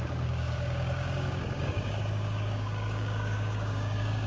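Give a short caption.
JCB 3DX Eco backhoe loader's diesel engine running, idling and revving in turns.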